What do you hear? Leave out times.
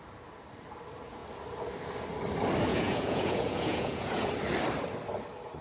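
Electric passenger train passing close by on the track.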